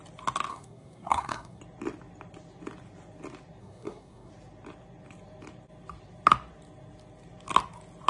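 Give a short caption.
Biting and chewing a dry chunk of edible chalk.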